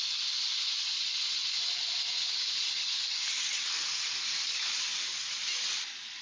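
Spiced meat frying in a wok, a steady loud sizzling hiss as it is stirred with a spatula, just after sweet soy sauce has gone into the hot pan. The hiss quietens about six seconds in.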